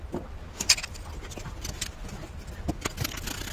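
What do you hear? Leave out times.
Screwdriver scraping and picking packed casting sand off a freshly sand-cast metal Pelton wheel bucket: quick, scratchy scrapes and clicks of steel on metal and grit.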